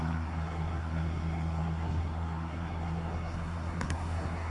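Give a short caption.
Cabin-cruiser motorboat's engine running at speed, a steady low drone that slowly fades as the boat moves away.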